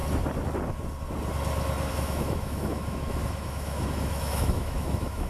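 Diesel-electric locomotive running with a steady low drone as it hauls a passenger train slowly along the track, with a light hiss of wind on the microphone.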